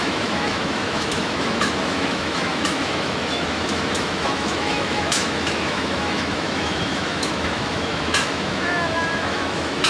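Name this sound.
metal tongs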